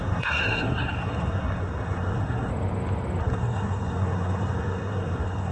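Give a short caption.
Baseball bat hitting pitched baseballs.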